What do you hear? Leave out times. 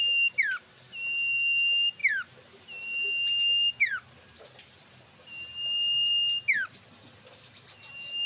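Common iora (cipoh) singing its 'sirtu' call over and over.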